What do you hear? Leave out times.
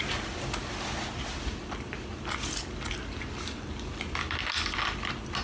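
A person chewing a mouthful of food close to the microphone, with scattered wet mouth clicks.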